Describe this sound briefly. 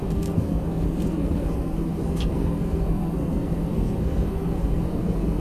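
Airbus A320 cabin noise while taxiing: the engines and cabin ventilation make a steady low hum with a held drone. There are a few faint clicks.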